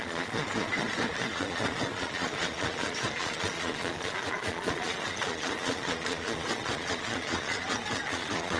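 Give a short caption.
Vibrating grizzly feeder running loaded with quarry boulders: a steady, fast, even rattle of stone on the shaking steel deck, driven by its electric motor.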